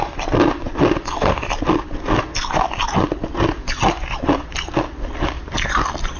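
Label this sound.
freezer frost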